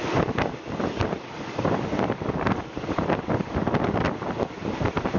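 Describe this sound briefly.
Wind buffeting the microphone at the open window of a moving train, over the steady running noise of the train with many short rattles and clicks.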